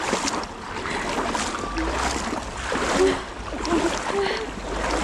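Feet wading through shallow river water, with repeated splashing as legs push through the current over a rocky bed.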